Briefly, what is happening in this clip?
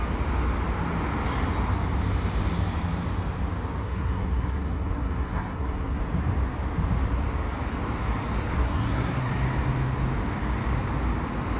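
Steady road traffic noise: cars driving past at close range.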